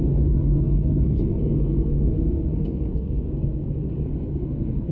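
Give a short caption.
Boeing 737-800 cabin noise just after landing: the CFM56-7B engines and the roll of the wheels make a heavy, loud rumble as the jet decelerates down the runway.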